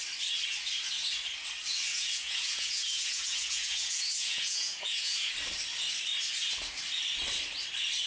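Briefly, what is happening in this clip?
Budgerigar chattering and warbling without a break, a dense run of high chirps, clicks and squeaks, with a few soft low thumps.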